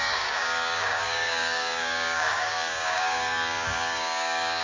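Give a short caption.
Cordless electric pet clippers running steadily with a buzzing hum while shaving a Maine Coon's body coat, the pitch dipping briefly again and again as the blade works through the fur.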